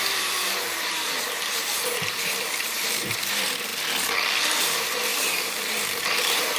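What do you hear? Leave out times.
Electric angle grinder with a sanding disc running continuously.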